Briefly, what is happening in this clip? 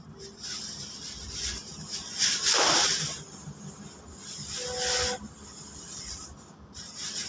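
Plastic bin liner rustling in irregular bursts as it is shaken open and fitted into a small waste bin.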